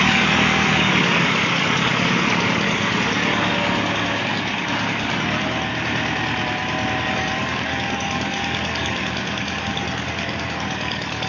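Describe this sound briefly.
Massey Ferguson MF 275 tractor's diesel engine running steadily under load while dragging a levelling blade through flooded paddy mud.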